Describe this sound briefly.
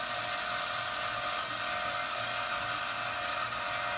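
BOMAR STG 240 G band saw for metal starting and running.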